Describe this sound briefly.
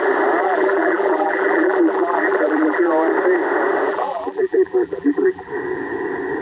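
Single-sideband voice signals on the 20-metre band from an Icom IC-705 transceiver's speaker, thin and cut off above about 2 kHz, with several voices overlapping.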